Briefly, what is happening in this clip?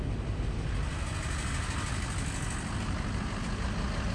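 The 2003 Ford F550 service truck's engine idling steadily.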